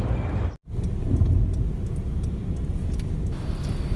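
Steady low rumble of a car driving, heard from inside the cabin. It cuts out completely for a moment a little under a second in.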